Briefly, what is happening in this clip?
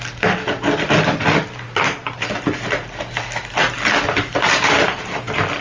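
A brown kraft paper mailer being cut and torn open by hand: a run of irregular scratchy rustles and rips.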